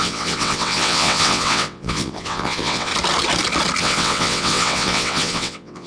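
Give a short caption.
Silicone whisk beating egg yolks fast in a glass measuring cup: a rapid, continuous scraping and clattering against the glass.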